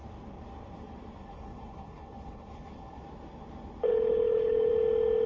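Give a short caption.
North American telephone ringback tone.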